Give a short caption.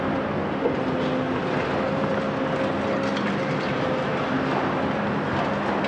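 Volvo EC 700 B demolition excavator's 16-litre six-cylinder diesel engine and hydraulics running steadily, with a steady hum through the noise.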